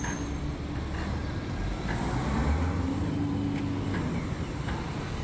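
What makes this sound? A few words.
truck engine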